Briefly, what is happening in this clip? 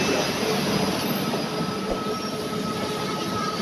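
Indian Railways passenger coaches running past at speed close by.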